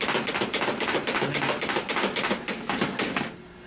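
Desktop paper-folding machine running, with a rapid, even clatter of about eight clicks a second that stops abruptly about three and a half seconds in, followed by a single click near the end.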